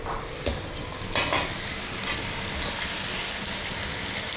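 Half a lobster frying in a small pot of butter, vegetable oil, soy sauce and garlic: a steady sizzle, with two short knocks about a second in.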